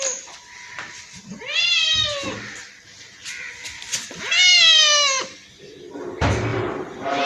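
Domestic cat meowing repeatedly: two long meows, each rising then falling in pitch, about three seconds apart, then a soft thump and a third meow beginning near the end.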